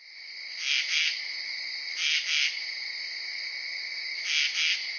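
Crickets chirping: a steady high trill fades in at the start, with a louder double chirp heard three times.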